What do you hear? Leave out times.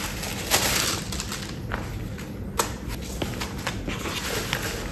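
Plastic packaging bags crinkling and rustling, with fabric rustle and small clicks, as hands handle and unfold cycling clothing.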